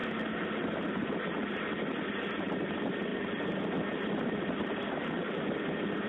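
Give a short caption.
Suzuki GSX-R SRAD motorcycle's inline-four engine running steadily on the move, its pitch dipping and rising a little as the speed changes, under a loud, steady rushing noise.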